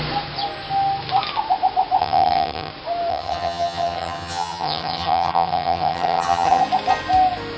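Caged zebra doves cooing in several phrases, each a quick run of staccato notes that ends in a longer held note.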